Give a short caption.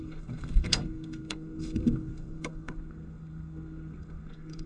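Steady electric hum of a bass boat's bow-mounted trolling motor, with scattered sharp clicks and knocks from handling on deck.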